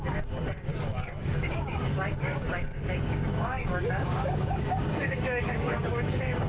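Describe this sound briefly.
Steady drone of a Boeing 757's engines and airflow heard inside the passenger cabin during the approach.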